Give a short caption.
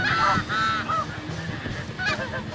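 A flock of snow geese calling: many short, high yelping honks overlapping one another.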